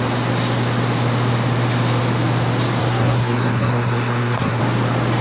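Steady air-conditioning noise in a room: an even rushing hiss with a constant low hum and a thin high whine, and one faint click about four seconds in.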